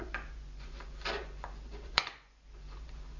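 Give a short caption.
Tarot cards being handled and shuffled: soft rustles and light taps.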